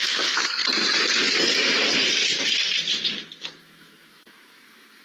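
Steady rushing road noise of a moving car picked up by a dash cam, with a faint low hum, dropping away to near quiet about four seconds in.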